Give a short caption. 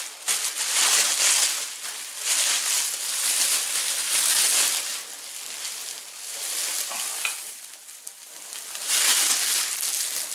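Plastic bubble wrap crinkling and rustling in repeated bursts as it is pulled off a section of artificial Christmas tree.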